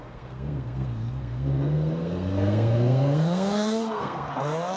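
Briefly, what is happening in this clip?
Sports car engine revving hard under acceleration.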